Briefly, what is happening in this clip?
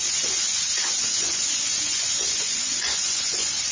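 Chopped onions sizzling in hot mustard oil in a metal kadai while a steel ladle stirs them, clicking and scraping against the pan.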